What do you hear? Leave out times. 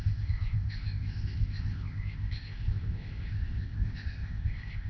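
A flock of birds calling continuously, many short overlapping calls, over a steady low rumble of wind on the microphone.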